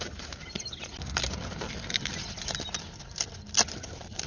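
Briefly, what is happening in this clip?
Handling noise of a flexible lineset protection sleeve being stretched and worked by hand around bent refrigerant lines: irregular rubbing, rustling and sharp taps and clicks, with a steady low rumble underneath.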